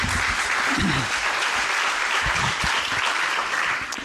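Audience applauding, a steady clatter of clapping that fades out near the end.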